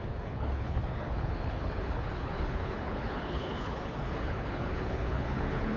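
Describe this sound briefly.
Steady wind rumble and road noise from riding an electric scooter through city traffic.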